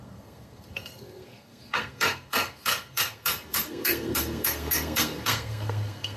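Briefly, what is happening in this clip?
A hammer striking the wooden frame of a bench.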